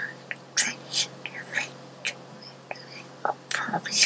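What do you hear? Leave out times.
A person's breathy, whispery mouth sounds: a scattered run of short hisses and mouth clicks.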